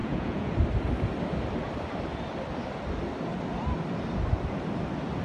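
Ocean surf breaking and washing onto a sandy beach in a steady rush, with wind buffeting the microphone.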